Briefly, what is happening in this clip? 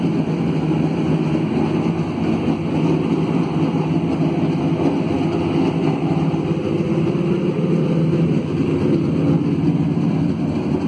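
FedEx #11 Toyota Camry NASCAR race car's V8 engine running steadily and loudly just after being started.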